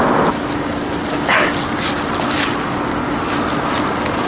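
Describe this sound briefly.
Food-stall kitchen work: a few sharp knocks and clatters.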